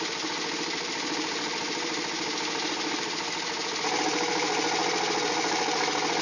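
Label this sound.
small engine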